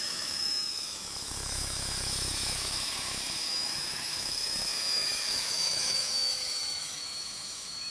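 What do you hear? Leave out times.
Electric RC model helicopter (Align T-Rex 450 V2) with a five-blade main rotor and four-blade tail rotor in flight: a steady high whine over rotor blade noise, its pitch and loudness rising and falling as it moves about.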